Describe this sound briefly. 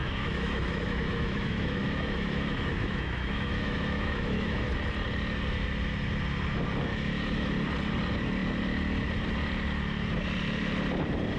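Honda CRF300 Rally's single-cylinder four-stroke engine running steadily as the motorcycle is ridden, with no big changes in engine speed.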